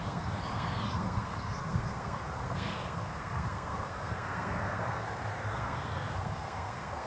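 Countryside ambience: a steady low rumble of wind on the microphone, with small birds chirping now and then and a couple of short, harsh bird calls early on.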